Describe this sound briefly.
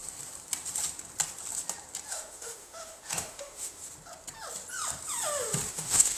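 American Bully puppies whimpering and yipping as they play.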